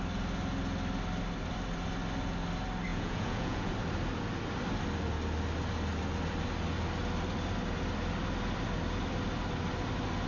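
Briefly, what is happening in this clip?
Heavy truck's diesel engine running under load as it climbs, heard from inside the cab.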